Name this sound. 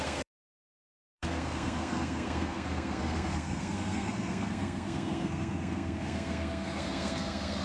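car engine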